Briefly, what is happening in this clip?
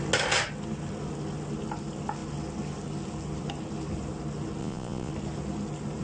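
Carrots and onions sizzling in a pan of sweet-and-sour sauce as a wooden spatula stirs them, with a steady hiss and occasional light clacks of the spatula against the pan.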